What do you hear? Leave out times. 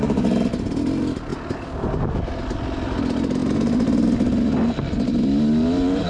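Yamaha YZ250X single-cylinder two-stroke dirt bike engine being ridden, revving up and easing off again and again, its pitch rising and falling several times.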